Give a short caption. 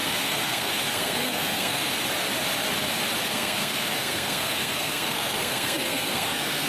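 Steady rush of a tall waterfall, two streams of water plunging into a pool below.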